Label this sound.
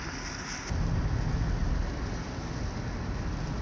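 wind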